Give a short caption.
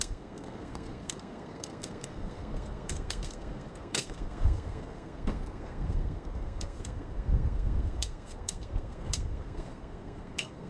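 Camping gear being handled and packed up: a string of irregular small metallic clicks and clinks, like buckles and fittings, with dull bumps from handling in between.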